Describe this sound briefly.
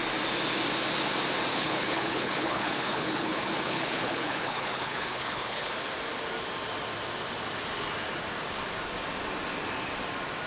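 Boeing 767-300ER's twin jet engines at takeoff power.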